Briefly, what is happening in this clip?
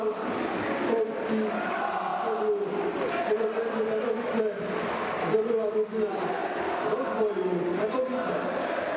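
Football supporters chanting together in the stands: many voices singing long held notes in repeated phrases, over general crowd noise.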